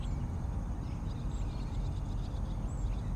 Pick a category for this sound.
Soundscapes > Urban